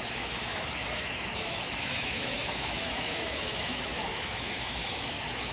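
Water jets spraying from nozzles in a pool wall, a steady hiss, with voices of a crowd faintly behind.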